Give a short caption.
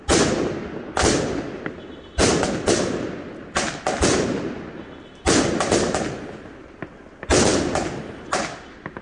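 200-gram consumer firework cakes firing.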